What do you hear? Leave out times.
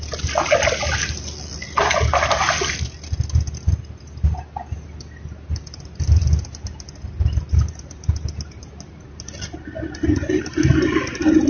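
Water splashing as a hooked fish thrashes at the surface during the fight, in two stretches.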